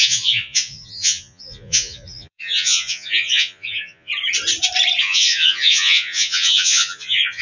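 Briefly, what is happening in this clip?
Budgerigars chirping and squawking rapidly and almost without a break.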